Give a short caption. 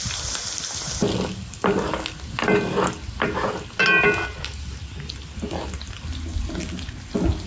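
Potatoes frying in hot oil.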